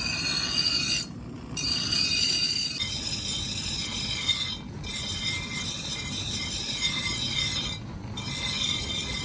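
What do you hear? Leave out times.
Bench grinder running with a steady low hum while a leaf-spring steel cleaver blade is pressed against its wheel, giving a high grinding screech on each pass.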